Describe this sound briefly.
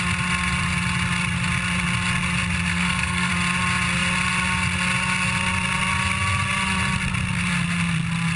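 IAME Leopard 125cc two-stroke kart engine running hard, heard on board.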